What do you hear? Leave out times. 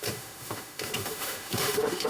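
A urethane band saw tire being stretched by hand onto the saw's lower wheel: scattered soft clicks and taps of rubber, wheel and housing.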